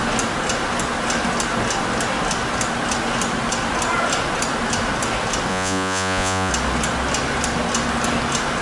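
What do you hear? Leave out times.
Mechanical laboratory stopclock ticking quickly and evenly as it runs.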